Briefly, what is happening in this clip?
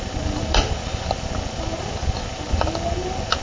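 Small clicks and taps of a tool working at the tiny wifi antenna cable connectors on a Lenovo 100e Chromebook motherboard.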